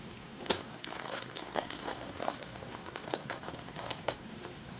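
Plastic crinkling and small clicks from hands handling Lego minifigure pieces: a run of short crackles, the sharpest about a second in and again just after four seconds, then it stops.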